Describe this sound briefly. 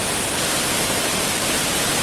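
River rapids rushing over rocks as foaming whitewater, a steady, unbroken rush of water noise.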